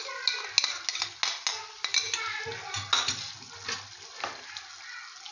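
Tomato gravy sizzling in a steel saucepan while yogurt is scraped in with a spoon and stirred through, with a run of scraping and tapping clicks against the pan. It gets quieter toward the end.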